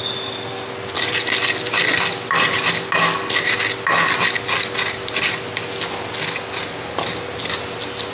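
Stone pestle grinding chilies, tomato and shrimp paste in a stone mortar (cobek and ulekan): a run of scraping, squishing strokes with three sharp knocks of the pestle on the stone about two and a half to four seconds in, then quieter grinding.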